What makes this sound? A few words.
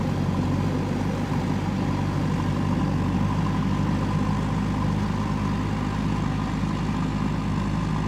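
backhoe loader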